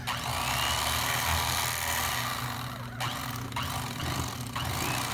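Electric fillet knife running with a steady buzz, its reciprocating blades slicing the rib bones off a walleye fillet. The hissing cutting noise drops out briefly a few times as the blade is eased through.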